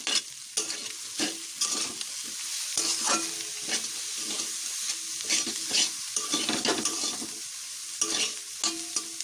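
Metal spatula scraping and tapping against a metal wok as vegetables and crumbled egg are stirred while frying in oil, over a steady sizzle. The strokes come irregularly, several a second, some leaving a short metallic ring.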